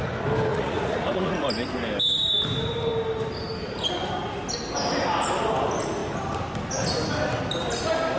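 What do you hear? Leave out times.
Basketball game on a hardwood gym floor: a ball bouncing on the court, with sneakers squeaking briefly a couple of times, echoing in a large hall.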